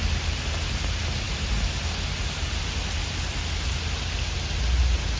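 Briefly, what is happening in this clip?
Steady rain falling.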